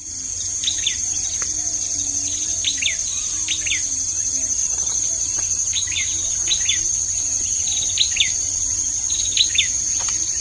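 Outdoor ambience of a steady high insect drone, with short bird chirps repeating over it every second or so.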